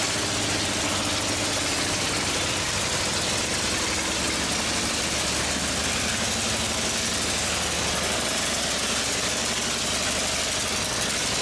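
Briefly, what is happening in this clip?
Long-tail boat engine, the engine on a pivot at the stern driving a long propeller shaft, running steadily and loudly close by as the loaded boat moves under way.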